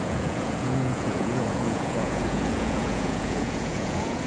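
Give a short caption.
Muddy flash-flood water rushing across a field in a steady, continuous wash.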